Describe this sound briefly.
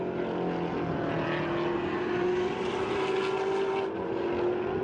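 Race car engines running on a road circuit, each one climbing in pitch and dropping back at the gear changes, with several engines overlapping.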